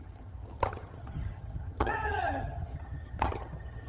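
Tennis racket strokes on a ball in a rally: a serve struck about half a second in, a return about one and a half seconds in with a short vocal grunt falling in pitch, and another hit near the end.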